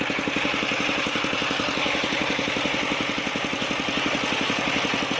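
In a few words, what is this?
circular saw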